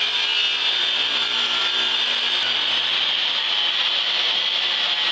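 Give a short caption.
Portable jobsite table saw running steadily, its blade ripping a long board lengthwise.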